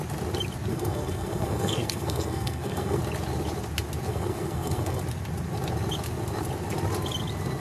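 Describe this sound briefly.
Hand-turned stone quern grinding dried corn: the upper millstone is rotated by its wooden handle on the lower stone, making a steady, gritty grinding of kernels being milled between stone.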